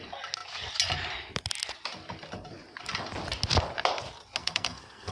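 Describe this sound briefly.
Handling noise from a phone being gripped and moved right against its microphone: rustling, scattered clicks and knocks.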